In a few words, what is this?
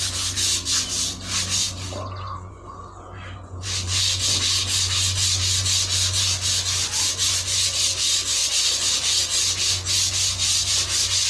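hand sanding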